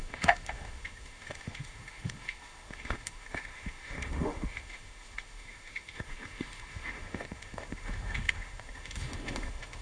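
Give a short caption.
Underwater sound of a freedive.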